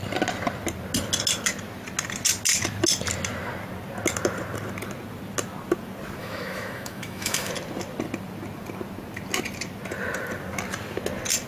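Light, irregular clicks and taps of small tools against phone parts during a Vivo V3 screen replacement, loudest in a quick cluster about two seconds in.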